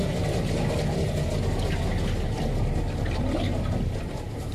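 Small boat's outboard motor running steadily underway, with water washing along the hull.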